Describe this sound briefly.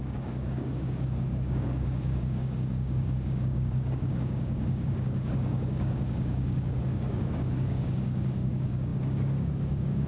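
A boat's engine drones steadily under the rush of water along the hull and wind buffeting the microphone.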